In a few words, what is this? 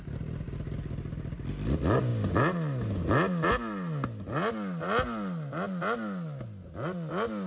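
motorcycle exhaust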